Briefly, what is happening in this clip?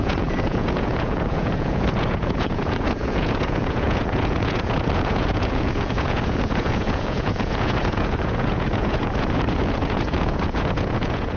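Heavy wind rush and buffeting on a motorcycle rider's camera microphone at road speed, with the motorcycle running underneath.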